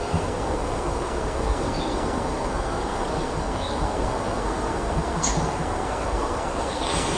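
Woodland ambience: a steady low rumble with a few faint, short bird chirps about one and a half, three and a half and five seconds in.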